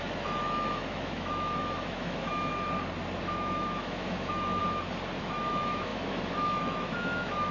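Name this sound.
backup alarm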